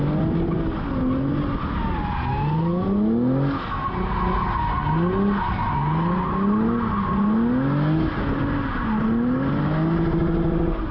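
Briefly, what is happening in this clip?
2017 Lexus RC 350's 3.5-litre V6 revving up in repeated rising pulls and dropping back as the car is drifted in figure eights, with the tyres skidding and squealing on wet pavement.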